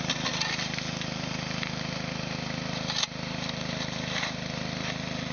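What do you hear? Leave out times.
Small petrol water pump engine running steadily, feeding a highbanker, with water splashing through the hopper.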